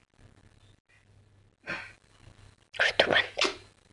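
A man's voice, quiet and brief: a short sound about two seconds in, then a few short soft syllables near the end, with near silence between.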